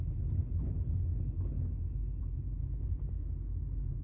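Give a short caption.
Low, steady rumble of road noise inside a moving car's cabin.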